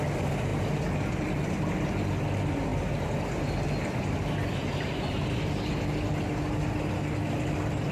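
Steady background noise of a large shop hall: a constant wash of noise over a low hum, with a faint steady tone coming in a little past halfway.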